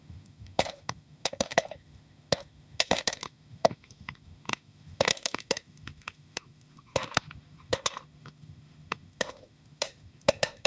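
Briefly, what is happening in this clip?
Popcorn popping in a metal pot hung over a campfire: irregular sharp pops, sometimes several in quick succession.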